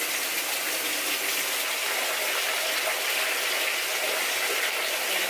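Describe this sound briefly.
Water gushing steadily into a washing machine as it fills for a load.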